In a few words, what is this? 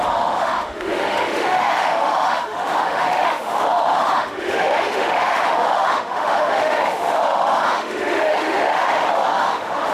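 crowd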